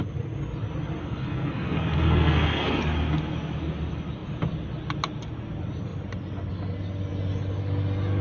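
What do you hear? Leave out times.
Scattered small clicks and taps of a phone's plastic frame and circuit board being handled, under two slow swells of a passing vehicle.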